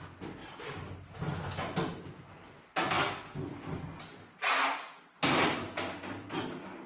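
Cordless drill-driver being handled while a pilot drill bit is fitted into its chuck: clicks and rattles, with three louder short noises each fading within about half a second.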